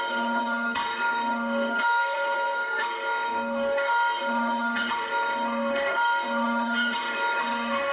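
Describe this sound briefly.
Three bronze church bells, with strike notes of B-flat, C-sharp and F-sharp, swinging and ringing together in full peal, their strokes overlapping.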